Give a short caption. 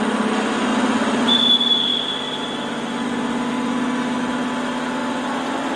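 Steady hum and rumble of a passenger train standing at a station platform.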